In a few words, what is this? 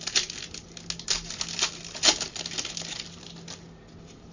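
plastic wrapper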